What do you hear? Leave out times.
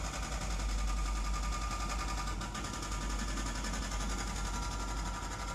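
Several Norfolk Southern diesel locomotives passing close by, running with a low rumble and steady whining tones.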